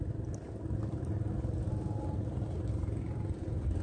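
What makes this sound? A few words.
boat engine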